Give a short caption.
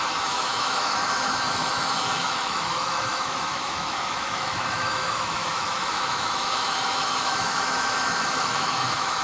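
Electric heat gun (a 1500-watt dual-temperature model) running steadily, blowing hot air with a constant fan hum, warming the louver's edge so its tape sticks down.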